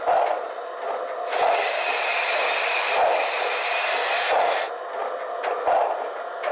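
HO-scale Santa Fe 3751 4-6-4 Northern model running slowly, with its DCC sound system playing steam locomotive sounds through its speakers. A steady mechanical sound is marked by sharp clicks about every second and a half. A loud steam hiss starts abruptly about a second in and cuts off about three seconds later.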